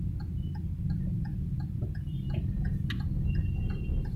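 Car cabin with steady low road and engine rumble, and a turn-signal indicator ticking evenly about three times a second.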